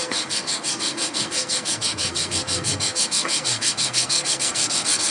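A 240-grit sanding stick rubbed back and forth in quick straight strokes along the seam line of a clear plastic model canopy, to sand the seam away. A faint, rhythmic scratching at about seven strokes a second, growing a little louder near the end.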